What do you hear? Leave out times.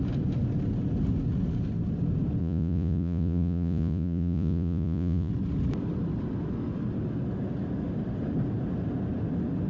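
A jet airliner's engines and takeoff roll heard from inside the cabin.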